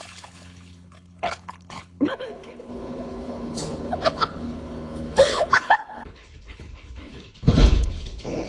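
A dog yelping a few times about halfway through, in short high cries that bend up and down in pitch. A loud burst of noise follows near the end.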